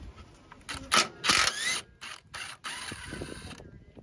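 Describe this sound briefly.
Hand tools working on the bolts of a steering stabilizer bracket.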